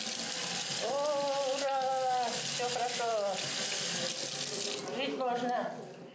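Water running steadily from a mixer tap into a sink basin, the hot water coming through. It stops near the end.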